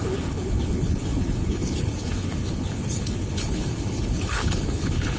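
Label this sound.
bird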